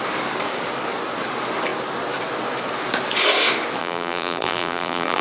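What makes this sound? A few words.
rustling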